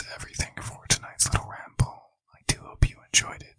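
Soft whispering close into a microphone, broken by several sharp clicks.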